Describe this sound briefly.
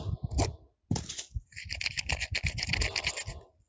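Close handling of instant bibim-noodle packets: a run of sharp clicks and crinkles.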